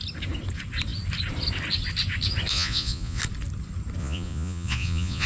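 Small birds chirping over a steady low rumble, with a sharp click about three and a half seconds in and a couple more near the end.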